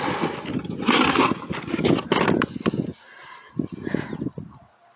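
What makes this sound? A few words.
handling noise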